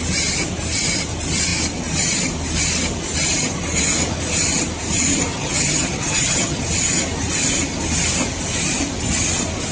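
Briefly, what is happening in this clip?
Automatic cutlery feeding and flow-pack wrapping machine running.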